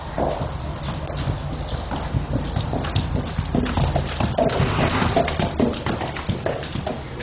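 Hoofbeats of a ridden palomino horse on a barn aisle's dirt floor, a quick run of sharp clip-clops. They grow louder as the horse passes close, then fade near the end.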